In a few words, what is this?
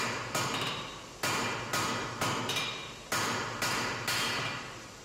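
hammer on anvil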